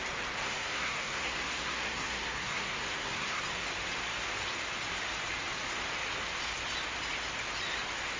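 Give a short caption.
Steady patter of falling water, an even hiss with scattered small drips.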